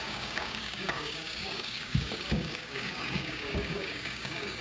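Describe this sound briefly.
Motorised Thomas toy train running on blue plastic track: a steady whirring and rattling of its small motor and gears, with scattered clicks of plastic pieces.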